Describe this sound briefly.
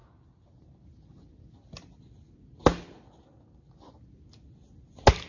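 Hatchet chopping wood.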